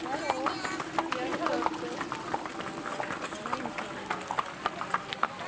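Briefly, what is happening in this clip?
Horses' hooves clip-clopping on an asphalt road as riders and horse-drawn carts go past, many hoofbeats overlapping, with people's voices talking over them.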